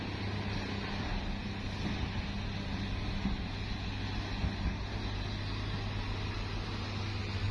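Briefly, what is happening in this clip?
Heavy diesel trucks driving past one after another, their engines running steadily under load on the incline.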